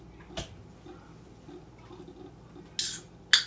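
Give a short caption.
Scattered light knocks and clatter from kitchen handling.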